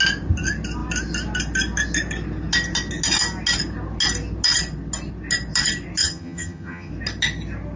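Metal fork clinking and scraping against a ceramic bowl, scraping out the last of the beaten egg: lighter ringing clinks at first, then sharper, louder taps about two or three a second from about two and a half seconds in.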